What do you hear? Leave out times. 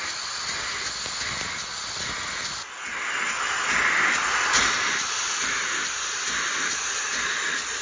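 Model beam engine running on compressed air: a steady hiss of air with a regular exhaust beat as the engine cycles.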